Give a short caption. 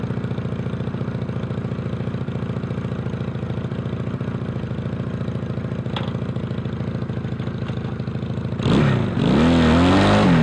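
Honda Rebel 250's 234cc twin-cylinder engine firing up and settling into a steady idle.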